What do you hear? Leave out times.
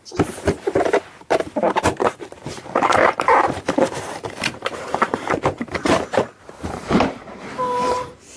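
A tight-fitting cardboard doll box lid is worked loose and pulled off: repeated scraping and rubbing of cardboard on cardboard, with small knocks and rustles as it slides free.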